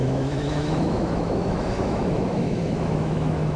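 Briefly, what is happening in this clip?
Kawasaki Z1000SX inline-four motorcycle engine under way, its revs rising and falling again and again as the rider accelerates and eases off, over a steady rush of wind.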